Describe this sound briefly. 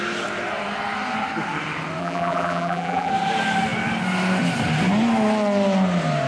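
Car engines on a race circuit, the engine note repeatedly dropping and climbing again as the cars brake and accelerate, with tyre noise and people talking.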